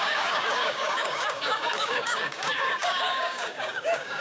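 Audience laughing at a stand-up punchline, many voices at once, loudest at the start and gradually dying down.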